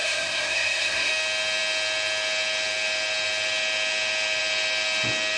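Small electric pump running steadily with an even, high-pitched whine as it pumps windshield washer fluid through a hose into a tractor tire as liquid ballast.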